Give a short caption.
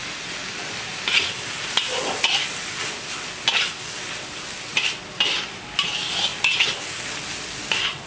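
Metal spatula scraping and turning shredded chicken in a hot wok, over a steady sizzle of frying.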